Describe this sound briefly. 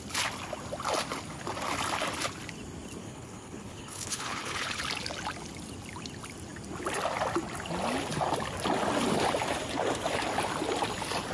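Shallow water splashing and sloshing as a wet cast net is gathered, cast and hauled by someone wading, with water dripping off the mesh.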